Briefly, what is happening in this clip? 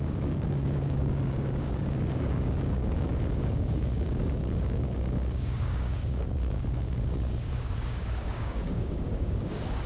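Sport motorcycle running at speed, its engine holding a steady note under heavy wind noise on the microphone.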